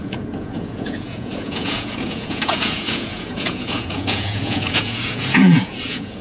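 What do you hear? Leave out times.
Paper napkin rustling and small handling clicks while eating.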